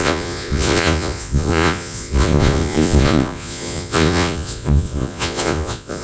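Footsteps climbing a carpeted wooden staircase in a quiet room: a run of uneven soft thuds.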